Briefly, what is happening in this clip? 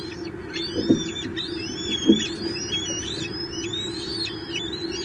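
Birds calling in a continuous mix of high chirps and whistles that slide up and down, over a steady low hum.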